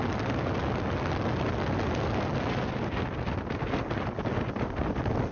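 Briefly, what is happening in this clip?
Wind buffeting the microphone of a camera on a fast-moving follow car, a steady low rush with road noise from the car underneath.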